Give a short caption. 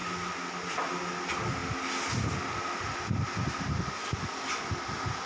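Steady whirring hum of an electric pedestal fan running, with a thin constant whine.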